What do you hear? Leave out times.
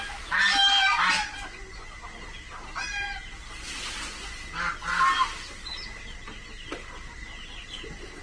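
Chickens clucking in several short, loud bouts over constant rapid high-pitched chirping.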